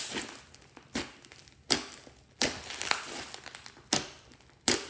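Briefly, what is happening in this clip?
Hands squeezing, folding and poking a large mound of fluffy slime mixed with foam beads.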